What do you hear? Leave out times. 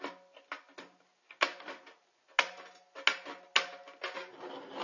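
Pliers bending and smoothing the jagged cut edge of a hole in a steel can: a rapid, irregular series of metallic clicks and scrapes. The can body rings briefly now and then.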